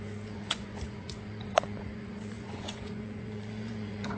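A few sharp little taps and drips as wet, washed crayfish and fresh peppers are dropped into a mortar, over a steady low hum.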